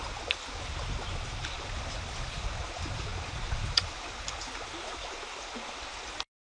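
A stream running steadily over rocks, with a low rumble and a few light clicks. It cuts off suddenly near the end.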